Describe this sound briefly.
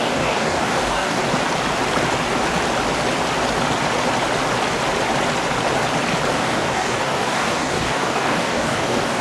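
A running river: water flowing with a steady, unbroken rush and babble.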